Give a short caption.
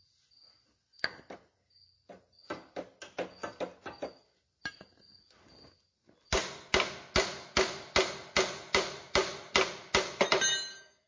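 Hammer striking the steel rear shock absorber mount of an old Yamaha motorcycle to free a stuck shock.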